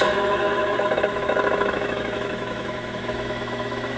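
Playback of a whoopee-cushion 'scream' recorded inside a vacuum chamber: a buzzy, fart-like tone that starts abruptly and slowly fades away. It is audible because the last breath of air in the cushion carries the sound out of the chamber.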